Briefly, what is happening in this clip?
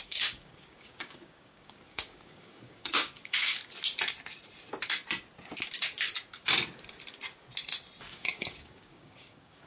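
Craft knife scraping and prying 3D-printed support material off a black ABS plastic part: irregular short, sharp scrapes and clicks with brief pauses between them.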